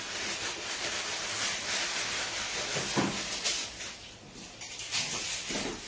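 A steady hiss for about five seconds, then a few short knocks and clatters of things being handled in the kitchen.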